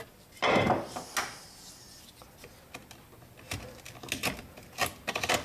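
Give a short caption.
Knife scraping at the crumbled pressed-wood corner of a drawer.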